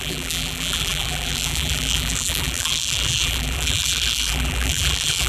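Flat metal spatula scraping around the inside wall of a steel pot to loosen a steamed colostrum cake from the sides: repeated rasping strokes from about one and a half seconds in, with a couple of sharp taps of metal on the pot.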